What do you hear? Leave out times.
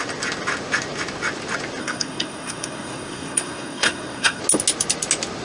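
Hand socket ratchet clicking in quick runs as crankcase bolts are run down hand tight.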